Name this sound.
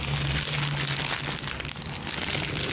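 plastic packaging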